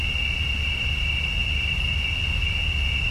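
Crickets trilling in one steady, unbroken high-pitched tone over a low background rumble.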